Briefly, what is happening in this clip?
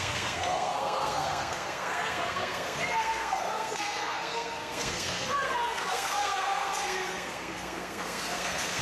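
Ice hockey game sound: spectators talking and calling out indistinctly, with sharp knocks of sticks, puck and players against the boards scattered through, over a steady low hum.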